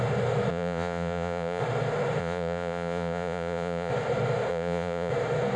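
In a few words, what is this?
blower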